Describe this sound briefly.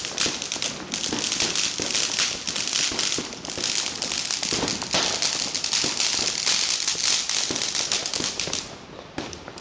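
Many fireworks going off at once: a dense, unbroken crackle of bangs and pops.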